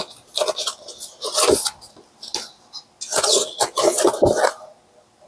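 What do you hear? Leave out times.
Glossy cardstock art cards being handled and shuffled: the cards rustle and slide against one another in several short bursts, with silence between them.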